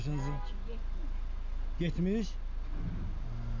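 A car engine idling with a steady low rumble, heard from inside the car, under short bursts of talking.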